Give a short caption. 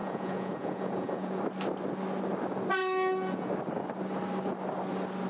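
Comeng electric train standing with a steady hum.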